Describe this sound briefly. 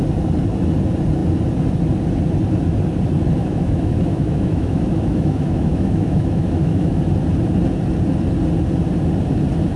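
Steady low drone of an Airbus A321's engines and airflow, heard inside the passenger cabin in flight.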